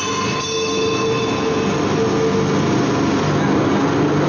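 Pulp egg tray forming machine running with a loud, steady mechanical noise and hum. In the first second a short high-pitched hiss with squealing tones rises over it and fades, and the hum stops about halfway through.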